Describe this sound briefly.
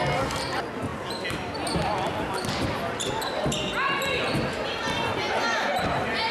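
Live girls' basketball game in a gym: a basketball dribbled on the hardwood floor with repeated knocks, sneakers squeaking, and players and spectators calling out, all echoing in the hall.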